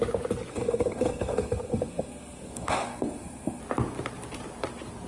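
Sprite pouring from a plastic bottle into a plastic pitcher. The stream runs for about a second and a half, then the soda fizzes and crackles as the foam settles, with a couple of sharper clicks around the middle.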